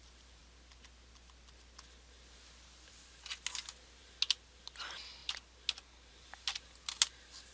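Typing on a computer keyboard: about a dozen quick key clicks starting about three seconds in, over a faint low hum.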